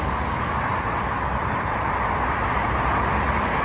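Steady roar of road traffic, an even wash of noise with no single passing vehicle standing out, and one faint click about two seconds in.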